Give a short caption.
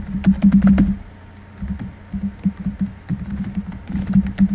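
Typing on a computer keyboard.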